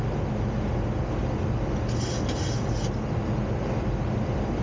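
Steady low drone of engines and airflow inside a Boeing 737 cockpit on approach, with a short hiss about two seconds in.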